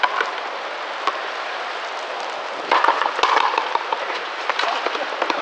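Frontenis rally: sharp cracks of the ball struck by rackets and smacking off the frontón wall and floor, single hits spaced apart and a quick cluster of impacts about three seconds in.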